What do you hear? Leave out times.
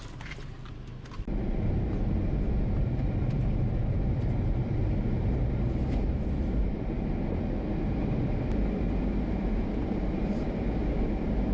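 A few faint clicks and rustles in a quiet van interior.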